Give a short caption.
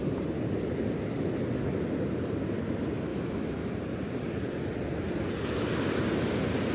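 Ocean surf breaking and washing up the beach, with wind buffeting the microphone in a steady rumble.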